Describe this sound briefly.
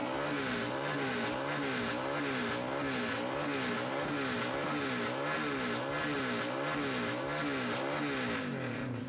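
Drag-race motorcycle engine being revved during an ECU tuning sound check.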